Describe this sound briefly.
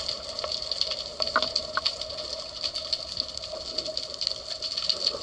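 Underwater sound through a camera housing.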